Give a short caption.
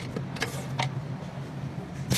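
Long knife cutting through a large block of Emmental cheese, with scattered clicks and knocks from the blade and handling over a steady low hum.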